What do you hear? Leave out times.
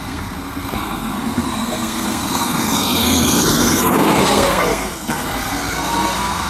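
Kyosho Mad Force RC monster truck driving.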